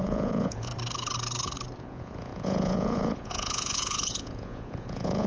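Black cat purring, the purr rising and falling with its breathing in cycles about every two and a half seconds, each cycle a low rumble followed by a raspier phase.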